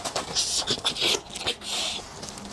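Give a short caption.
Close-miked wet chewing, gnawing and sucking on a braised marrow bone, in quick runs of sharp clicks.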